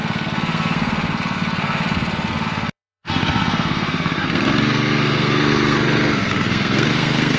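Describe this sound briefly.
Small petrol go-kart engine running with a fast, even chatter.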